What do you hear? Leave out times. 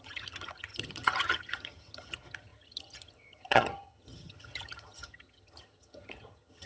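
Water splashing and sloshing as a hand swishes cut potato wedges around in a steel bowl of water, rinsing them.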